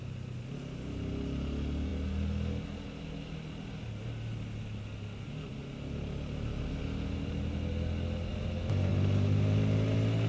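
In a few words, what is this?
motorcycle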